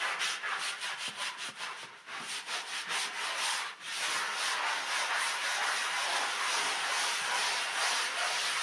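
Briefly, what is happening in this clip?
Hand scrub brushes scrubbing a soap-foamed rug pile in fast, continuous strokes by two people at once.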